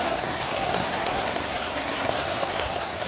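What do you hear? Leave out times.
Heavy rain falling steadily, pattering on an umbrella overhead as a dense, even hiss.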